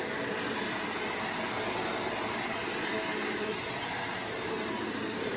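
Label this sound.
vacuum cleaner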